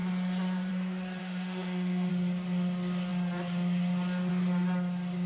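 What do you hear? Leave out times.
Electric sander with 80-grit paper running steadily against a wooden shelf, sanding at old glue.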